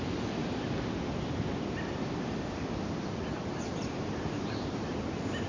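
Steady outdoor background noise, mostly a low rumble, with a few faint short bird chirps.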